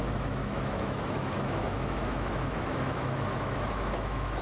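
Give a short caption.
CrossCountry HST Class 43 power car's MTU diesel engine running as the train moves slowly past along the platform.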